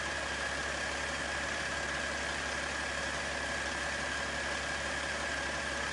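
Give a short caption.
Caterpillar C12 inline-six diesel engine running steadily at idle on a test stand, with a steady high whine above the engine note.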